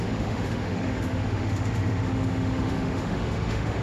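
Steady low machinery drone with a constant hum, and a faint held tone that fades out about three seconds in.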